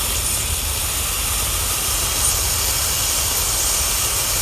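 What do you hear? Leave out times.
Electric immersion bucket heater (1500 W) hissing steadily as its element heats a bucket of cold water, bubbles forming on the element.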